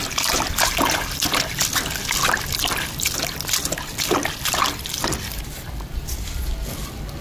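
A hand swishing sliced banana blossom around in a metal basin of water: quick, irregular splashes and sloshes that die down about five and a half seconds in.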